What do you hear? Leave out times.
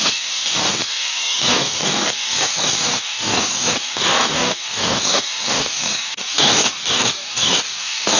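Electric angle grinder running with a steady motor whine as its thin cutting disc grinds through a steel knife blade.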